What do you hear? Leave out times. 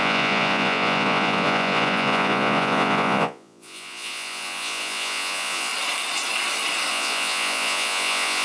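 Hatch Baby night light and sound machine playing a steady white-noise-type track from its speaker.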